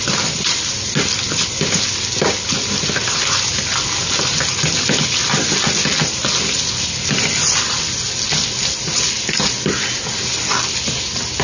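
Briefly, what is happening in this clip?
Spatula stirring and cutting through a thick salmon-croquette mixture in a plastic mixing bowl, with scattered knocks and scrapes.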